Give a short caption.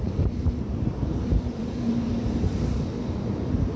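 Tokaido Shinkansen train rolling into the platform and slowing to a stop, with a steady low rumble from the passing cars.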